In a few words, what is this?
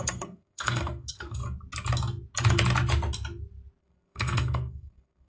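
keyboard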